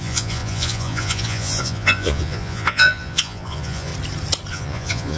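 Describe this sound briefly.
Wooden spoon and fork working through a large meatball in a ceramic bowl of broth.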